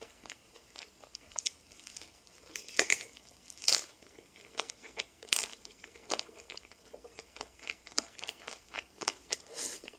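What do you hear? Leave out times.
Eating sounds.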